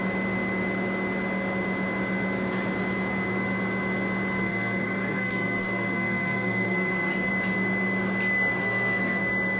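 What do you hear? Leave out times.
Brass-melting induction furnace running: a loud, steady high-pitched whine over a dense rushing noise.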